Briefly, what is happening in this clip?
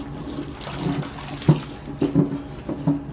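Handheld shower running, spraying water onto a wet beagle in a plastic tub, with splashing and occasional knocks.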